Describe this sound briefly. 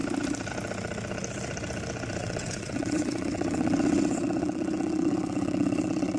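Sydney S. Bird model stationary steam engine running steadily under steam with an even mechanical hum.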